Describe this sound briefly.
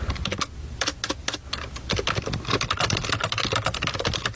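Rapid, continuous keyboard typing.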